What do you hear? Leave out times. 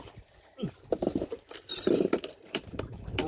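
Irregular handling noises: scattered knocks, taps and rustles with short quiet gaps between them.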